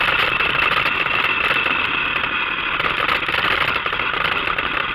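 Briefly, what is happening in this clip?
ATV engine running steadily while riding along a gravel trail. Its whine holds a constant pitch, with no revving.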